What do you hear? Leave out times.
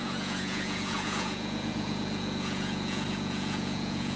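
BMW E46 330Ci ZHP's inline-six engine running at low revs as the lowered coupe rolls slowly.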